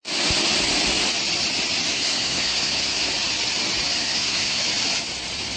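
Waterfall cascading down a rock face, a steady rush of falling, splashing water; it dips slightly in level about five seconds in.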